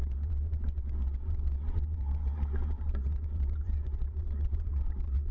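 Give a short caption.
Steady low rumble of a vehicle in motion, unchanging throughout.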